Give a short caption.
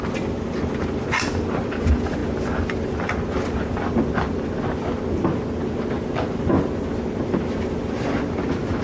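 Miniature American Shepherd puppies playing on plastic equipment: scattered light taps, clicks and scrabbles of paws and claws, over a steady low hum.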